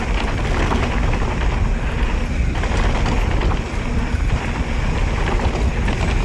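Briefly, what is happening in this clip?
Wind buffeting the camera microphone, with the knobby tyres of a Specialized Stumpjumper mountain bike rolling over a sandy dirt trail at speed.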